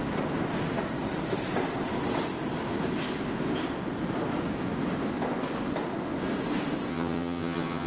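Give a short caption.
NYC subway garbage work train of R58 flatcars and R32 cars rolling past a station platform: a steady loud rumble with repeated clacking of wheels over rail joints.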